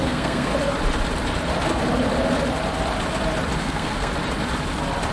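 Steady rain falling on a cockpit canopy over a low, even rumble, with faint wavering calls from swamp creatures drifting in and out, as in a Dagobah swamp ambience.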